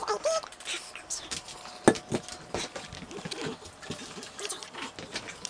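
A dog nosing and mouthing an upside-down cup on a ceramic plate, making the cup scrape and clatter against the plate in quick, irregular clicks.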